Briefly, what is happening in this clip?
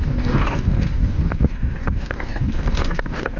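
Mountain bike descending a rough trail: a continuous low rumble of wind on the microphone, with the tyres, chain and frame rattling and knocking over rocks and roots.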